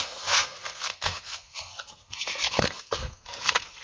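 Cardboard insert and a soft insulated fabric lunch box being handled: an irregular run of rustling, scraping and crinkling as the cardboard is slid back inside, with a short lull about halfway.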